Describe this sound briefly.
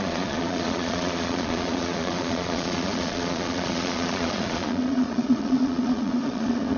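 Blower-powered furnace burner running at full fire: a steady, loud rushing noise.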